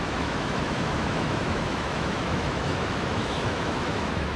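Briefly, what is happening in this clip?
Steady rush of mountain-stream water flowing over rocks, an even noise without a break.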